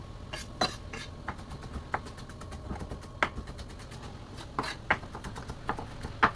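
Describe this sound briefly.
Chef's knife dicing carrots on a bamboo cutting board: quick runs of sharp knocks as the blade hits the board, broken by short pauses.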